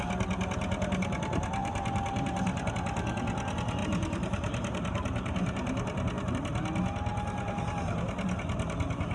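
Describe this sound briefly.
John Deere 730's two-cylinder engine running steadily under heavy load, a fast, even popping exhaust beat, as the tractor drags a weighted pulling sled.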